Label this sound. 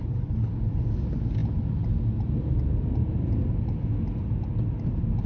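car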